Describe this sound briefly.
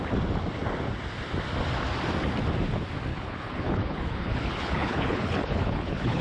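Rushing white water of a river rapid heard from a kayak.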